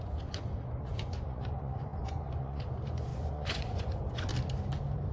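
Two white-tailed bucks fighting with locked antlers: irregular sharp clacks and rattles of antler on antler, the loudest about three and a half seconds in, over a steady low background hum.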